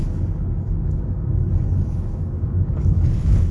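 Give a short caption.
Car interior noise while driving: a steady low rumble of engine and tyres on the road, with a faint steady whine above it and a few brief thumps.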